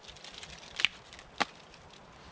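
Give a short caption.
Short wooden log sections being handled and knocked together.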